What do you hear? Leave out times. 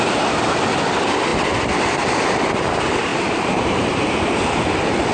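Ocean surf: waves breaking and washing up onto a sandy beach, a steady rushing noise that swells and eases.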